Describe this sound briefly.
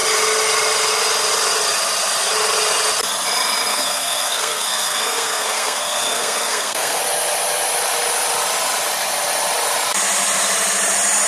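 Band saw cutting a curve through a thick wooden slab: a steady sawing noise of the blade through the wood over the running machine, with several abrupt shifts in tone.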